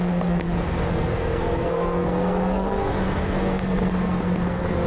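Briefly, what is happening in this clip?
Suzuki Hayabusa inline-four through a Racefit aftermarket exhaust, accelerating hard: the engine note climbs and drops back several times.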